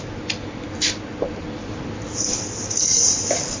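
A sticky raw almond-and-chia cake base is being pressed by hand into a springform pan lined with baking paper and scraped out of a steel bowl. There are a few short rustles and squishes, then a longer rustle of the paper and dough near the end.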